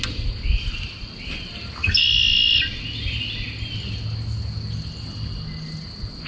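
Insects droning steadily with a bird singing short repeated phrases over them. A louder, harsher sound a little over one and a half seconds in lasts under a second.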